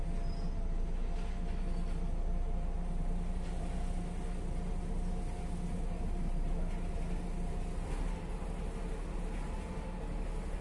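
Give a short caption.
Ikarbus IK-103 city bus in motion, heard from inside the passenger cabin: a steady engine drone with road noise, and a faint whine that glides slowly in pitch.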